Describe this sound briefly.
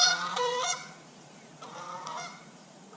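Geese honking.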